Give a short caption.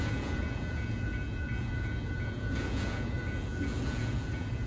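Union Pacific mixed freight train of autorack cars rolling through a grade crossing: a steady low rumble of wheels on rail with occasional clanks. The crossing's warning bell rings steadily over it.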